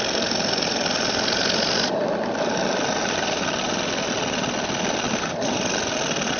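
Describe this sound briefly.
Turning tool cutting into a large wooden disc spinning on a wood lathe: a steady hissing shave of wood.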